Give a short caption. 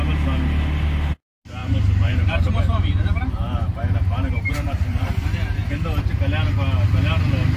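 Auto-rickshaw engine running as heard from inside its open cabin while it drives through traffic, with vehicle horns sounding at times.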